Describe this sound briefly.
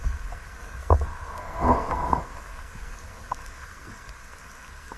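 Underwater sound during a freedive: a steady crackling patter over a low water rumble.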